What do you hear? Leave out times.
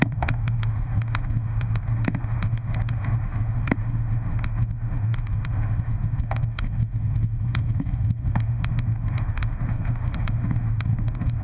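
Steady low rumble of wind and vibration on a cyclocross bike's mounted action camera as it rides over rough grass, with frequent clicks and rattles from the bike jolting over bumps.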